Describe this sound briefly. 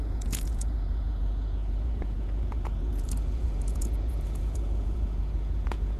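BMW F10 550xi's twin-turbo V8 running through a custom 3-inch exhaust: a steady low idle.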